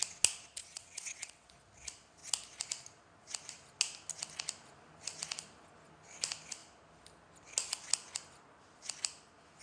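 Scissors snipping through hair close to the scalp: many short, sharp snips in irregular runs of two to four, with short pauses between.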